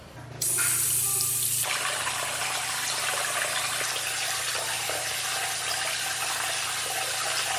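Water running steadily from a sink tap, with a low hum underneath; it gets louder about half a second in and then holds steady.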